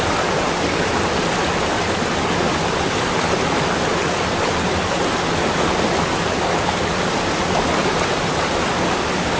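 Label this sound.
running water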